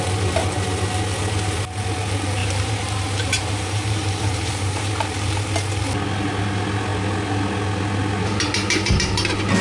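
Leafy greens sizzling in a nonstick pan while being stirred and turned with a wooden spatula, over a steady low hum. A quick run of clicks and clatter comes near the end.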